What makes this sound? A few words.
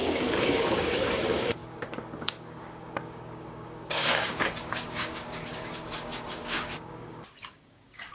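bathtub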